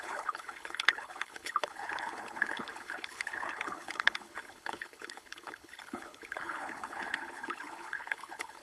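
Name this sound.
water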